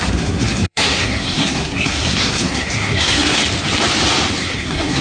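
Woven plastic sack rustling and crinkling as it is pulled and handled, with dry broken tamarind shells shifting and crackling on it.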